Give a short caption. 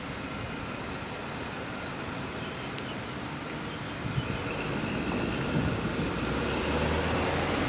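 Road and engine noise of a moving vehicle, heard from inside it.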